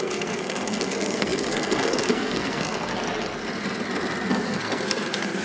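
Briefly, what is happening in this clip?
Model diesel locomotives running on a model railway: the whir of small electric motors and the clicking of metal wheels over the rails, swelling and fading as the trains pass close by.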